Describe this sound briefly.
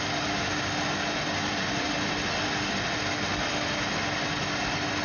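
Jam-jar filling and conveying machinery running.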